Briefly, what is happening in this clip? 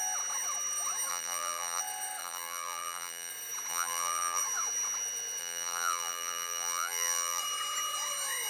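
3040 desktop CNC router milling acrylic with a single-flute bit: the spindle whines steadily over the hiss of cutting.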